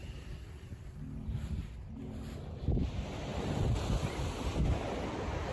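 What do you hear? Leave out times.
Small waves washing onto a sandy shore.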